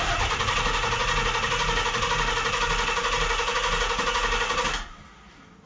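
Nissan 300ZX's V6 being cranked by the starter for about five seconds without firing. The cranking is steady and stops abruptly. No fuel is reaching the engine, which the owner suspects is down to the fuel pump relay or the fuel pump.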